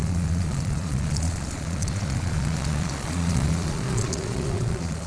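Wind buffeting the microphone in an icy snowstorm: a steady low rumble, with scattered light ticks of falling ice.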